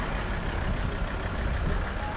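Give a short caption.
Coach bus engine idling steadily, a continuous low hum.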